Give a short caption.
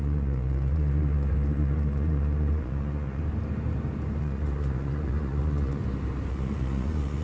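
Engine and road noise heard inside the cabin of a 1993 Toyota Starlet EP81 hatchback on the move.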